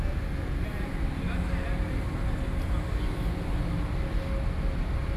Beitou - Beside the road
Beside the road, Environmental Noise, Sony PCM D50 + Soundman OKM II